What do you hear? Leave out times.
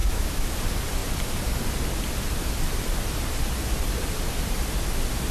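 Steady, even hiss of background noise.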